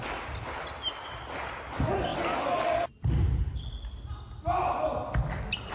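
Table tennis rally: the plastic ball clicking off the bats and the table in quick alternation, with a short break about halfway through before the clicks start again. A murmur of voices from the hall runs underneath.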